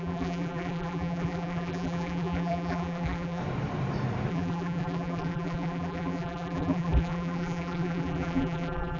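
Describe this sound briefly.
First-generation MTR M-Train electric multiple unit heard from inside a car as it gathers speed.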